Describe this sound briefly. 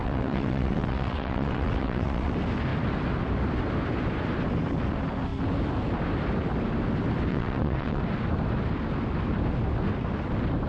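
Kawasaki Z250 parallel-twin engine running at a steady cruising speed, mixed with loud wind rushing over the microphone.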